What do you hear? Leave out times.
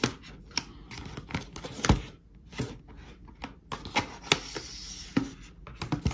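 Apple Watch cardboard packaging being handled: card inserts sliding and lifting out of the box, paper and plastic wrapping rustling and tearing, with many sharp clicks and taps in irregular spurts.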